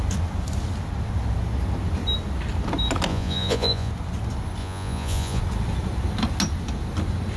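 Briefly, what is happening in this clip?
Handling a gas station fuel pump.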